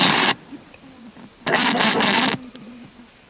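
Tivoli Audio PAL+ portable radio being tuned up the FM band: two short bursts of radio sound, each about a second long, with the set muted between frequency steps.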